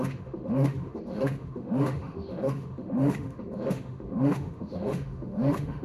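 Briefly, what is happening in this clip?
Electrolux Turbo AquaJet LTA15 direct-drive top-loading washing machine in its agitation cycle.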